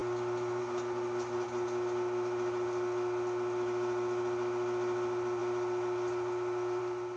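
Benchtop drill press running, a steady motor hum, while drilling holes through steel flat bar; the motor winds down near the end.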